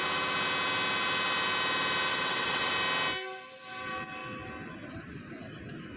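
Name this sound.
train horn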